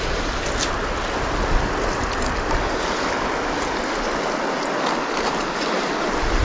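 Steady rushing of a flowing creek, with wind buffeting the microphone as a low rumble that eases off about three and a half seconds in.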